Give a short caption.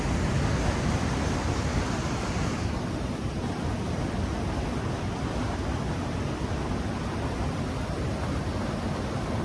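Rain-swollen small river rushing through a narrow concrete channel under a road, churning into white water: a steady, loud rushing noise of floodwater after heavy rain.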